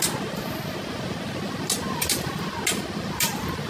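Eating utensils clicking against plates and bowls at a meal table: about six short, sharp clicks spread over a few seconds, a few with a brief ring.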